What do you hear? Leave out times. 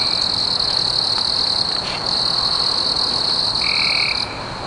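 Background chorus of insects and frogs calling: a steady high-pitched trill broken by brief gaps.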